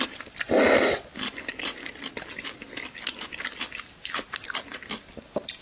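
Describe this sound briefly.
Close-miked eating of chewy jjolmyeon noodles: several loud slurps of noodles.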